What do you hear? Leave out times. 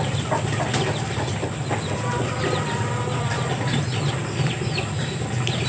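Barnyard fowl calling in a pen: short clucks and high chirps scattered throughout, with a flutter of wings, over a steady low hum.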